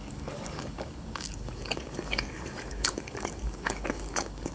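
A bite into a pan-fried khinkali (Georgian dumpling) dipped in sauce, then chewing. The fried dough crunches in many short, crisp clicks spread through the chewing.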